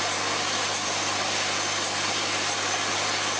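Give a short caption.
Rotary bottle unscrambler running steadily: a continuous hum and whir from the drive, with small plastic bottles sliding and lightly knocking against the turning bowl and guides.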